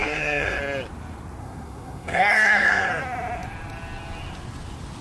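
Sheep bleating twice: a bleat lasting about a second at the start, then a louder, longer bleat about two seconds in that falls in pitch and trails off.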